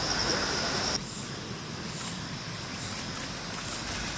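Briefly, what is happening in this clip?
Insects trilling and chirping.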